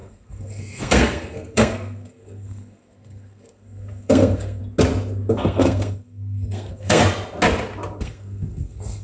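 A series of sharp knocks and thuds, about nine in all, as a cup and other things are handled and set down, over a steady low hum.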